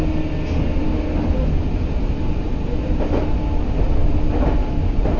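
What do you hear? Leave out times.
Meitetsu 6000 series electric train running between stations: a steady rumble of wheels on the rails under a constant motor and gear hum, with a few sharp clicks along the way.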